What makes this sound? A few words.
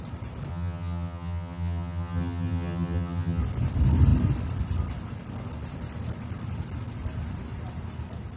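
cricket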